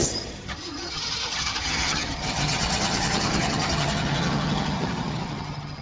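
The end of a loud sparking electrical blast, then an engine-like rumble that builds over a few seconds and fades away.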